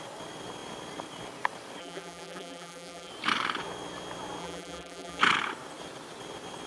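A pony blowing out through its nostrils twice, two short breathy snorts about two seconds apart, over near silence.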